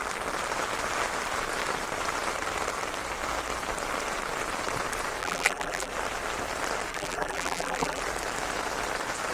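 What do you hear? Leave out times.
Steady rain falling on wet pavement, an even hiss.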